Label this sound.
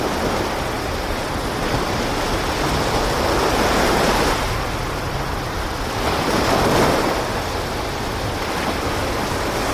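ocean waves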